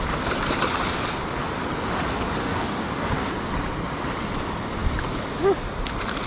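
Shallow surf washing around the feet, with wind on the microphone. A short squeaky tone sounds once, a little before the end.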